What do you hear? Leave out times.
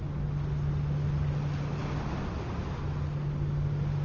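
Ocean surf washing in.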